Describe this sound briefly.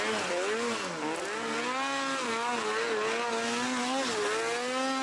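Two-stroke engine of a 2020 Arctic Cat Alpha One snowmobile being ridden in deep snow, its pitch rising and falling as the throttle is worked on and off.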